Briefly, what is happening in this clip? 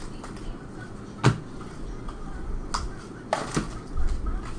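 Trading cards from a freshly opened pack being handled, flipped through and laid on a table, with about five sharp snaps and taps spread through it.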